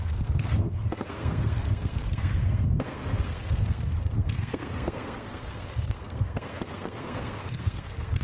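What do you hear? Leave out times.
Professional aerial fireworks display: a steady barrage of shells launching and bursting in the sky, bang after bang with barely a gap.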